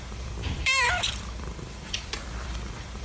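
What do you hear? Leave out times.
Calico cat meowing.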